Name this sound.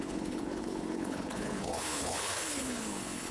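chainsaw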